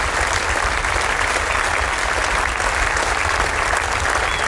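Audience applauding, a dense, steady patter of many hands clapping, over a low hum.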